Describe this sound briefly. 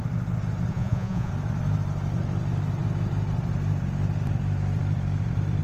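Suzuki GSX-S1000F's inline-four engine idling steadily.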